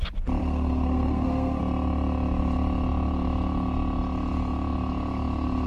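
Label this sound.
motor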